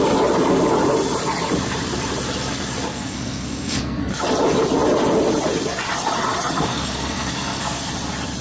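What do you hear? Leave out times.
Langmuir Crossfire CNC plasma torch cutting 18-gauge sheet metal at 70 inches per minute.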